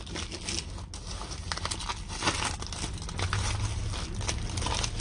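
Aluminium foil wrapper being crinkled and peeled open by hand around a taco: a dense, continuous run of crackling and rustling that thins out near the end.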